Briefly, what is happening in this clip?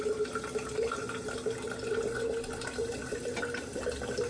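Water pouring into a tall glass bottle, the tone of the filling rising slowly as the bottle fills.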